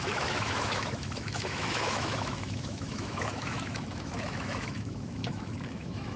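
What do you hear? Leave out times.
Water splashing and trickling beside a small fishing boat as a set hook line is worked through, over a steady low hum.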